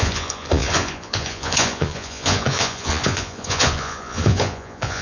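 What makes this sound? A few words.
footsteps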